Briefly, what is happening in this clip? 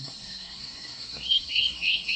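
Insects keeping up a steady high-pitched buzz.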